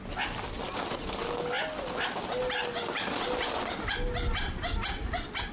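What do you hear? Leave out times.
Gambel's quail giving a quick run of short, sharp call notes.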